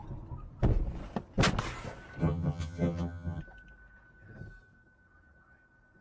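A car running into the back of a pickup truck at low speed: a series of heavy knocks and bangs, the loudest about one and a half seconds in. A steady high beep starts during the bangs and keeps sounding, with a couple of softer knocks near the end.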